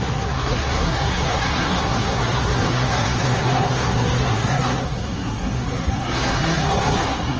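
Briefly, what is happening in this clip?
Class 37 diesel locomotive pulling the train, heard from inside a coach through an open droplight window.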